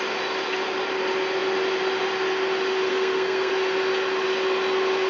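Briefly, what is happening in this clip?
Jet airliner engines running steadily at idle, a constant hum with a steady whine over it and no rise or fall in pitch.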